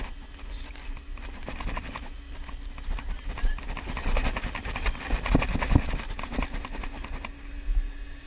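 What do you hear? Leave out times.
Fly line and reel working during the fight with a hooked fish.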